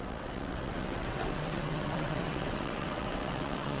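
Subway train and platform noise: a steady rumble, with a low steady hum that comes in about a second in.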